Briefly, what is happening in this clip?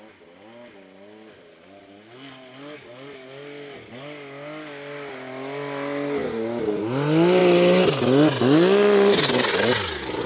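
Snowmobile engines revving as riders climb the slope below, rising and falling in pitch.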